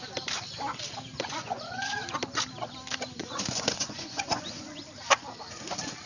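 Chickens clucking, with one drawn-out call that rises and falls about one and a half seconds in, over scattered short clicks and rustles.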